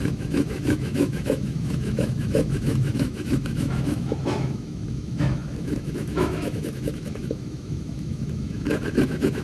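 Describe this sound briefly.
Water rushing steadily over mung beans in a plastic colander.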